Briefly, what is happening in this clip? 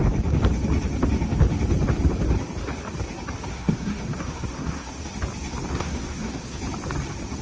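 Steam train hauled by an LMS Black 5 locomotive running along the line.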